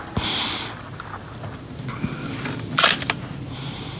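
Bolt of a Mauser M18 rifle being worked between shots: a short sliding sound near the start, then a quick cluster of sharp metallic clicks about three seconds in as the action is cycled.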